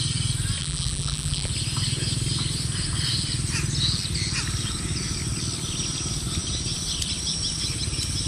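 Swamp ambience: a steady high-pitched insect drone with chirping calls, over a low rumble that eases about four seconds in.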